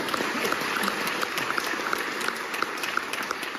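Audience applauding, a dense steady clapping with a few voices in the crowd near the start.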